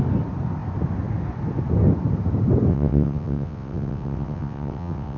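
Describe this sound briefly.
Wind buffeting an outdoor microphone.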